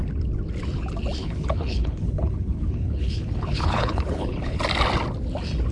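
Choppy sea water lapping and sloshing against a small boat's hull over a steady low rumble, with two brief louder splashing washes about three and a half and four and a half seconds in.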